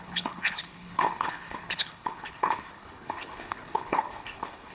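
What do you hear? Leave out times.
Tennis rally on a hard court.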